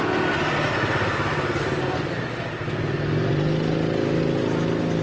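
A motor engine running steadily in the background, a low hum that swells slightly in the second half.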